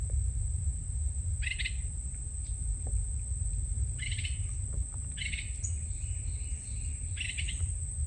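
A songbird repeating a short chirping phrase four times, over a steady high-pitched hum and a constant low rumble.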